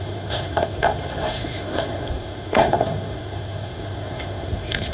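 A kitten playing with a cardboard paper towel tube makes scattered scratches and rustles and a few sharp taps and clicks. The loudest tap comes about three seconds in, and a quick cluster comes near the end.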